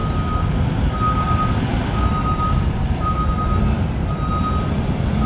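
A vehicle's reversing alarm beeping steadily, one tone about once a second, over a low rumble.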